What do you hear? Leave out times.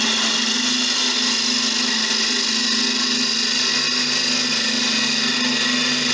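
A turning tool cutting a spalted beech vase blank spinning on a Laguna wood lathe: a steady shearing hiss over the lathe's even, high whine.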